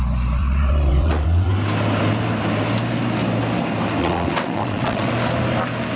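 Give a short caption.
Diesel engine of a crude palm oil tanker truck working hard as it crawls through deep mud.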